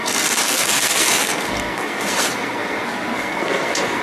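Clear plastic packaging bag crinkling and rustling as it is handled. The sound is loudest in the first two and a half seconds, then turns into fainter handling noise.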